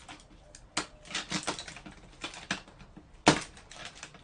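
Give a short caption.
Irregular metallic clicks, clinks and knocks of thin sheet-steel panels and small circuit boards being pried apart and handled.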